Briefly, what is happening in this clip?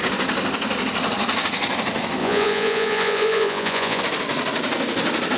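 Harzer Schmalspurbahnen narrow-gauge steam train approaching, its running noise growing steadily louder.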